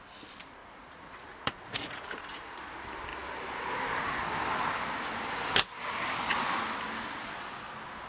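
Latch clicks and a sharp knock from a motorhome's exterior storage bay door being worked, over a rushing noise that swells in the middle.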